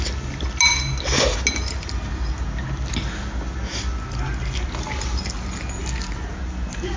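Metal fork clinking against a ceramic bowl: one sharp, ringing clink about a second in and a lighter one shortly after, then faint eating sounds.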